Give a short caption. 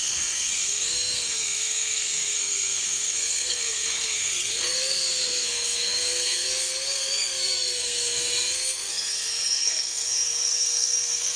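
Electric angle grinder running continuously, its high whine sagging and recovering in pitch as the disc bites into the edge of a fibreglass mould.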